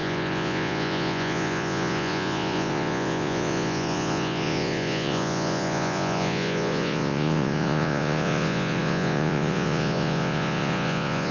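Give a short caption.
Small gasoline engine of a portable pump running steadily while it pumps water out of a swamped boat.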